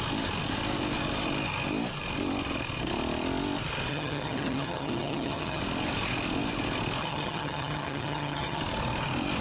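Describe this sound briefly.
Two-stroke engine of a 2023 KTM 250 XC dirt bike under way on rocky single track, its revs rising and falling again and again over a steady low rumble, with occasional knocks and clatter from the rough trail.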